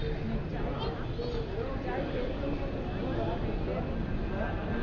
dubai, airport, transportation belt
gliding on a people transportation belt at dubai airport inside a reflective hall among hundres of travellers coming from all kind of countries
international soundmap - social ambiences and topographic field recordings
14 February 2011, 11:48